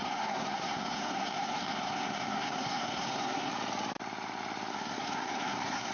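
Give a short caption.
Chinese D30 diesel engine of a ditch-digging tractor running steadily under load as its cage wheels churn through a muddy paddy.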